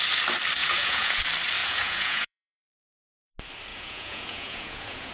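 Sliced onions frying in hot oil with whole spices, a steady sizzle. The sound cuts out completely for about a second midway, then the sizzle returns somewhat softer as the onions brown.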